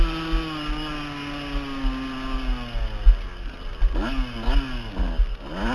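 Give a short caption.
Off-road motorcycle engine revving up and down as the throttle is worked.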